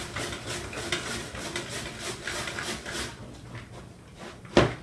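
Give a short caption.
White cabbage grated by hand on a flat grater into a plastic bowl: long runs of quick, even rasping strokes, broken by a few short pauses.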